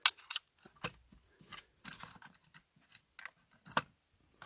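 Hard plastic LEGO elephant body and leg pieces clicking and knocking as they are handled and pressed together by hand. The clicks are sharp and scattered, with the loudest about four seconds in.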